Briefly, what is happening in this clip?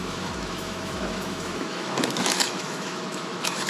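Hands working sand fleas (mole crabs) through breading mix in a glass bowl: soft handling noise over a steady hum.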